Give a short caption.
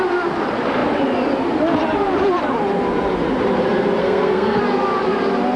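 Onboard sound of a CART Indy car's turbocharged V8 held at high revs on a straight.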